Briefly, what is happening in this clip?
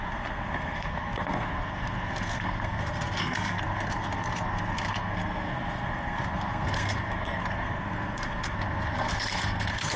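Metal wrenches clinking and jangling against each other as hands rummage through a canvas tool bag. A few single clicks come first.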